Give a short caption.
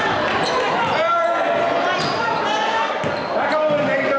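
Basketball game sounds in a large gym: the ball bouncing on the hardwood-style court while players and people on the sideline shout and call out over each other.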